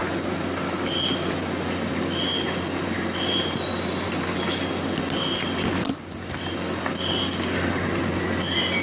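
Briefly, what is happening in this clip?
Small metal tool accessories clicking and tapping as they are handled.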